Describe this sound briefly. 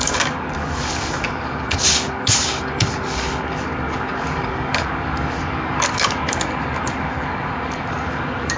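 Paintbrushes and a square of paper being handled on a cutting mat: a scatter of light clicks, taps and short rubbing sounds.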